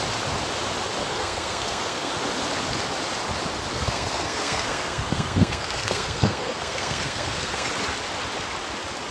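Choppy sea water lapping and washing steadily, with wind on the microphone. A few low thumps come between about five and six and a half seconds in.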